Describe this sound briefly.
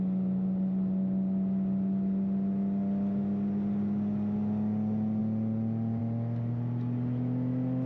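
Nissan Maxima's VQ-series V6 engine pulling under load, heard from inside the cabin over road and wind noise.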